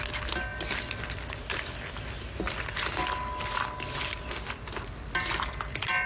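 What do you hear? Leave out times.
Wooden spatula stirring mud crab pieces in a metal wok: irregular scraping and clacking of shells against the pan.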